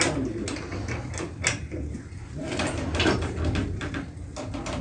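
Scattered light clicks and taps of hands and a tool working on a bicycle's crank and pedal, with one sharper click about one and a half seconds in.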